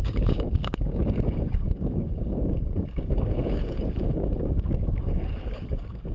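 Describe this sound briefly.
Kayak paddling on calm water: soft, uneven swells of paddle strokes and water, with a few light clicks.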